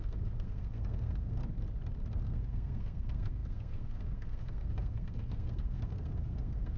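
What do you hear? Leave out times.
Rain falling on a car's windshield and roof, heard from inside the cabin: scattered drop ticks over a steady, deep rumble.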